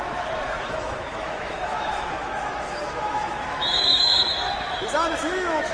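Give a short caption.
Wrestling gym ambience: a steady hubbub of voices and shouts from around the hall, cut by about eight short referee whistle blasts from the surrounding mats, with occasional thuds and slaps of bodies on the mats.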